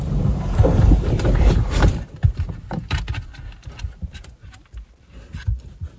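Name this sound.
handling noise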